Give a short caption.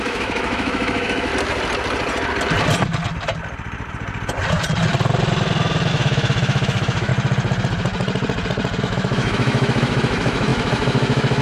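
Small single-cylinder gasoline engines of a four-engine go-kart running close by, one engine per wheel.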